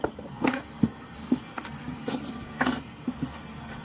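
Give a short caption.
Homemade clamps of threaded steel rods, wing nuts and wooden discs being loosened and pulled off a glued wooden instrument body. The parts knock and clatter in irregular sharp clicks, about a dozen.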